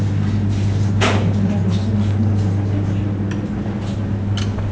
berlin: mariendorfer damm - the city, the country & me: mariendorf soundwalk
soundwalk between westphalweg and ullsteinstraße
the city, the country & me: september 4, 2013
Berlin, Germany